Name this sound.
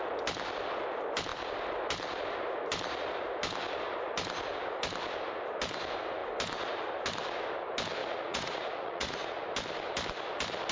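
rifle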